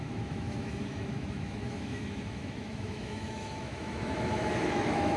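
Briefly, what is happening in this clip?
SRT high-speed train, a long set of two coupled trains, pulling away and gathering speed: a continuous rumble of wheels on rail with a steady whine.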